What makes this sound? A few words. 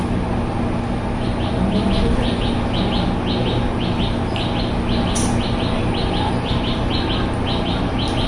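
bird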